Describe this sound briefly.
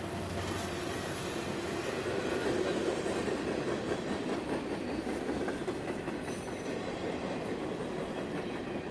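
Freight train rolling past: a steady rumble of steel wheels on rail with clickety-clack over the joints and high, thin wheel squeals coming and going.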